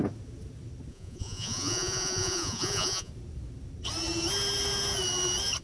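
Cordless Milwaukee drill/driver run in two short bursts of about a second and a half, its motor whine spinning up and winding down each time, as it works at the edge of a vinyl gutter channel. A single click comes just after the start.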